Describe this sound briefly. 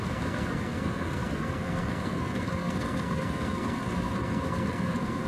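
Kubota DC105X rice combine harvester running steadily while cutting and threshing rice, its diesel engine and machinery making a continuous drone.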